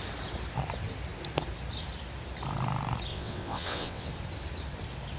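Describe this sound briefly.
Pug snuffling with its nose pushed into the snow.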